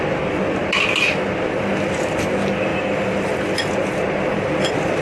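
A steel spoon clinks against a glass mixing bowl a couple of times in quick succession about half a second in, followed by a few faint single ticks over low, steady room noise while the chickpea mixture is mashed by hand.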